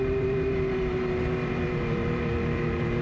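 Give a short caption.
A vehicle engine running at a steady cruising speed, its pitch drifting slowly up and down.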